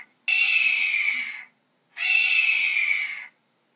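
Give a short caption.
Hawk screaming over and over.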